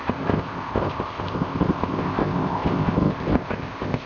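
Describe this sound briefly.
Strong gusty wind blowing across the microphone: a steady rushing noise with irregular low buffeting.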